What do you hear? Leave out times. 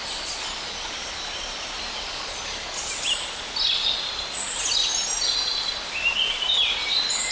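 Birds chirping and calling in scattered bunches over the steady rush of a rocky stream flowing.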